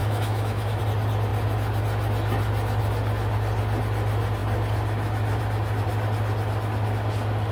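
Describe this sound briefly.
A colored pencil rubbing on coloring-book paper over a steady low hum.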